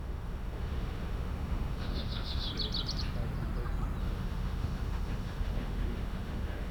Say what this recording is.
Soundscapes > Nature
Cardiff - Stone Circle, Bute Park 01
City, urban